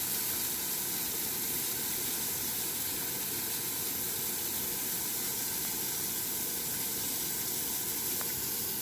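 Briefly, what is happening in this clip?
Waterfall cascading down a rock face: a steady rush of falling and splashing water.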